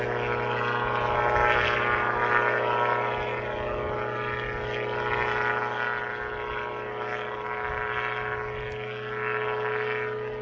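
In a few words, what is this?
powered parachute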